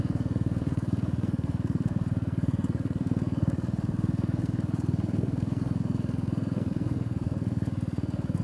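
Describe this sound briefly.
Motorcycle engine running at a steady cruising pace with a low, even hum, under a continuous rush of wind and road noise.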